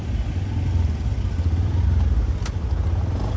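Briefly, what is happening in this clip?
Traffic noise at close range: car and motorcycle engines idling and creeping in congested street traffic, with a steady low rumble.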